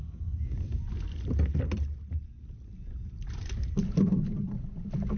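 Wind buffeting the microphone, then splashing and knocking at the surface as a hooked fish is brought alongside the kayak and scooped into a landing net.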